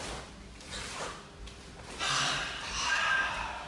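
Forceful exhalations of karate practitioners timed with kata techniques: a few faint breaths early on, then a loud, drawn-out exhale starting about two seconds in and lasting about a second.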